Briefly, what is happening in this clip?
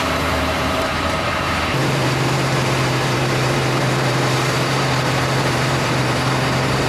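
Hydraulic tracked excavators working: a diesel engine runs steadily under load as a grapple handles a felled tree.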